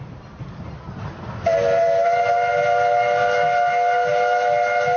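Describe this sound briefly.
A steam locomotive's chime whistle sounds a chord in several long blasts.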